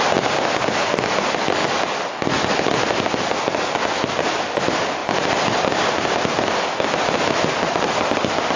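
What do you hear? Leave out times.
Long strings of firecrackers hanging beneath a launching hot-air balloon going off in a dense, continuous rapid crackle.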